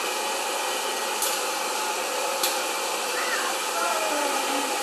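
Hot-air popcorn popper's blower fan running steadily, with two brief sharp ticks, one about one and a half seconds in and one near the middle.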